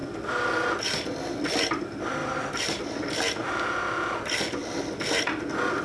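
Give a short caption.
Cricut Maker cutting machine cutting fabric: its carriage and roller motors whir in changing pitches as the tool head travels and the mat moves, with a dozen or so short, sharp rasping strokes along the way.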